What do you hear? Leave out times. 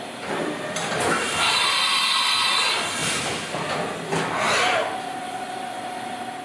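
5-axis CNC machining centre running inside its enclosure after a cut: a steady hiss with several whooshing sweeps as the machine moves.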